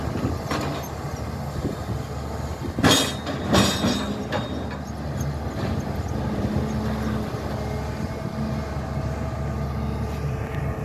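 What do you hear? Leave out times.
SANY crawler excavator's diesel engine running steadily under load as it digs.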